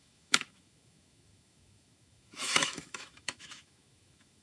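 Plastic CD jewel case handled: a single sharp click about half a second in, then, around the middle, a short scrape followed by a few quick clicks and taps as the case is turned over and laid flat on a table.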